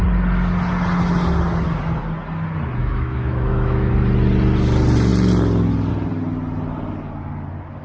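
Brightline passenger train passing, its Siemens Charger diesel-electric locomotive's engine drone dropping in pitch as it goes by and fading near the end, with a rush of wheel and wind noise at the loudest point.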